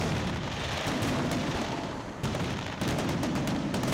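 Aerial firework shells bursting in quick succession: loud booms, a fresh one about two and a half seconds in and another about three seconds in, with rapid crackling in the second half.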